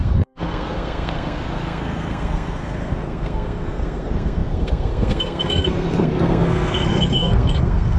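Roadside traffic noise: a motor vehicle engine running close by with a steady hum, the sound cutting out briefly about half a second in.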